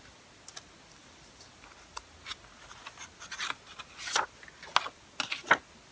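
Paper inserts and a folded booklet being handled and slid out of a plastic CD jewel case: scattered light rustles and small plastic clicks, with a few louder rustles about three and a half and four and a half seconds in.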